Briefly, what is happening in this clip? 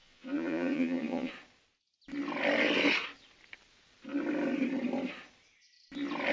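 Loud animal calls: two long harsh blasts with a run of sharp clicks between them.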